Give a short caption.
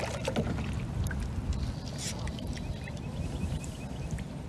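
Water splashing and sloshing around a small plastic kayak as a hooked bowfin is played at the surface.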